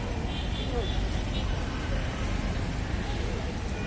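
Steady roadside traffic rumble from passing motor vehicles, with indistinct voices in the background and a few faint high tones about half a second to one and a half seconds in.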